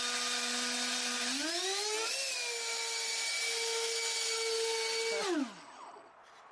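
A pair of electric ducted fans on a model airplane run on their low-speed setting, giving a high whine over rushing air. The pitch steps up about two seconds in and holds, then the fans spin down and stop near the end.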